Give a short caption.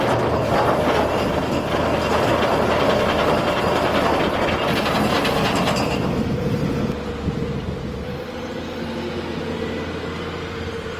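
Screening bucket on a wheel loader processing wood chips and stumps: its rotating screen drums churn the wood in a dense, continuous rattle over the loader's running diesel engine.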